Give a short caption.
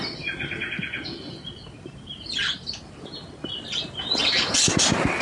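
Pet budgerigars chirping and chattering in bursts, broken by sharp clicks.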